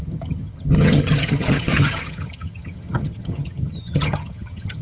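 Water splashing and sloshing in a bass boat's live well, with a loud splash about a second in lasting a little over a second, then scattered knocks and drips.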